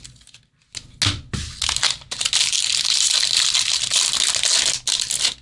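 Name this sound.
card pack wrapper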